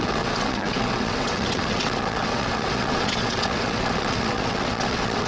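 A steady droning hum over an even hiss, with a few faint clicks.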